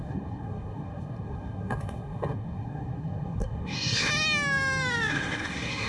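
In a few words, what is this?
cat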